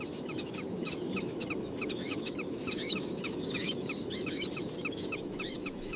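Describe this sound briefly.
Shorebirds calling.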